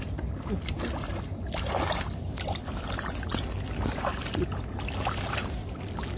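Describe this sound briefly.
Hands sloshing and splashing in shallow muddy water, scooping up mud and picking out snails: irregular short splashes and squelches over a steady low rumble.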